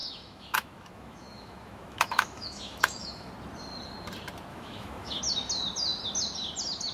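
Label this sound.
birds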